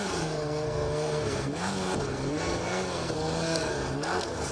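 Ski-Doo MX Z snowmobile's two-stroke engine running on the move, its pitch dropping and rising a few times as the throttle is eased off and opened again.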